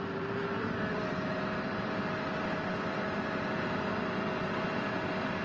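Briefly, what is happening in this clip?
Doosan DX480LC high-reach demolition excavator running, its diesel engine steady under a hydraulic whine that breaks off and returns several times as the long demolition arm is moved.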